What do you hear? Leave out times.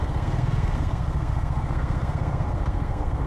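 Motorcycle engine running steadily at low speed as the bike rolls slowly along, its firing pulses giving an even low rumble.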